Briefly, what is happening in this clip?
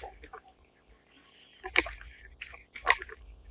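Cat batting at the balls in a three-tier plastic ball-track cat toy: irregular sharp clicks and knocks of paw and balls against the plastic, with a faint low rumble of balls rolling in the track at times.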